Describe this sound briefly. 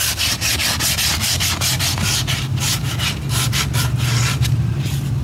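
Fabric-backed sandpaper strip pulled back and forth, shoe-shine style, around turned wooden chair legs to distress the black chalk paint.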